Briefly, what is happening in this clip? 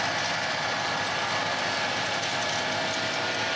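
Case IH Quadtrac 580 tracked tractor's diesel engine running under load as it pulls a wide cultivator through stubble, with a whine over the engine noise. It grows louder as the tractor draws near.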